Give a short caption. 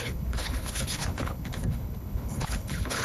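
Card-stock tag sliding into a vellum pocket.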